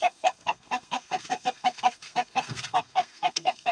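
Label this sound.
chicken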